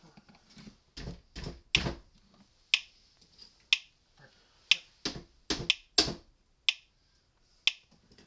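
Speedrite 980 electric fence charger pulsing after repair: a sharp click about once a second from about two and a half seconds in, a pace that seems a little quick to the repairer. A few dull knocks from handling the unit come around one and a half seconds in and again past the middle.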